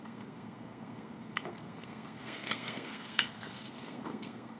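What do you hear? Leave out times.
Close-miked chewing and lip-smacking, with scattered short wet clicks and crackles from the mouth.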